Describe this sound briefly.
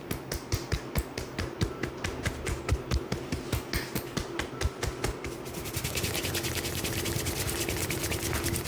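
Hands giving a head and neck massage.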